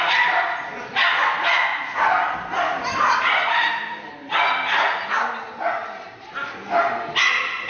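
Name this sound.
dog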